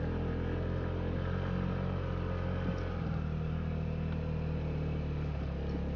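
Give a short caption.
Honda Ruckus scooter's small four-stroke single-cylinder engine running steadily under way, riding over a rough dirt track, with only slight changes in pitch.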